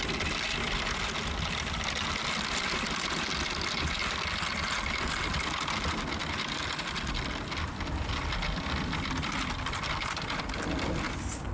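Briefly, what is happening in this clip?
Steady whirring of a Lego train's small electric motor as the train travels along a rope, mixed with wind rumbling on the microphone.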